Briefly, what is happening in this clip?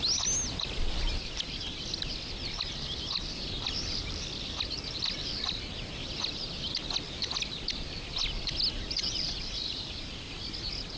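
Long-legged buzzard chicks giving many short, high peeping calls while being fed at the nest, with scattered light clicks.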